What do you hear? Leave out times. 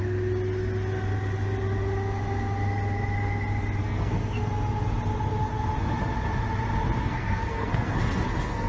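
Inside a carriage of an MTR East Rail Line MLR electric train (Metro-Cammell EMU), with a strong traction-motor whine rising slowly in pitch as the train gathers speed.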